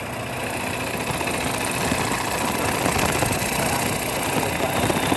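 Bowl gouge cutting a spinning moist birch bowl blank on a wood lathe: a steady rough cutting noise over the lathe's running, as long ribbons of shavings peel off. It grows a little louder over the first couple of seconds, then holds steady.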